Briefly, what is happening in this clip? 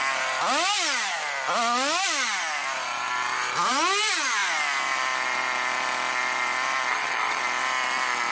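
Two-stroke chainsaw revved in a series of short bursts, each rising and falling in pitch.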